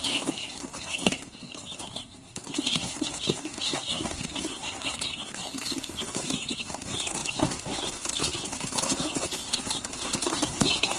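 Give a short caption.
A brood of young chicks peeping in a dense, continuous chorus of short high cheeps, with sharp pecking and scratching clicks on newspaper and bursts of fluttering wings.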